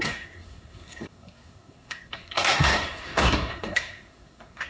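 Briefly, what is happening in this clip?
A house door being handled.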